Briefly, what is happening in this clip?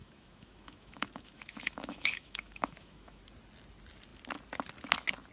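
A knife blade cutting through a bar of soap scored into cubes.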